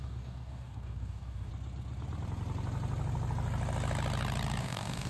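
Engine of a motorcycle-based three-wheeled trike running at idle, then getting louder about halfway through as the trike pulls away.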